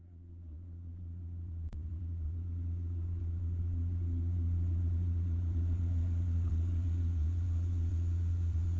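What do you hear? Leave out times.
A party boat's engines running with a steady low drone, heard inside the passenger cabin.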